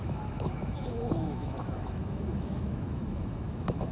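Roundnet rally: sharp slaps of the ball being struck by hands and bouncing off the net. There is a faint hit about half a second in and a loud one near the end, over a low outdoor rumble.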